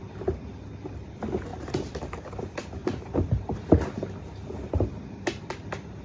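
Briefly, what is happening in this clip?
Kittens' paws scampering and scrabbling on textured scratcher ramps and carpet as they play-fight. The sound is an irregular patter of soft taps and scuffs, with a few sharper knocks.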